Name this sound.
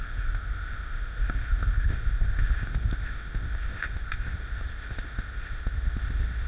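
footsteps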